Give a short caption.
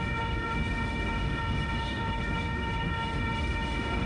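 Freight train of boxcars and tank cars rolling past: a steady, loud rumble of wheels on rail, with a steady high-pitched whine over it.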